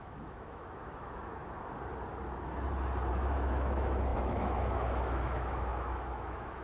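A vehicle passing: a rushing noise with a low rumble that swells to its loudest about halfway through, then fades away.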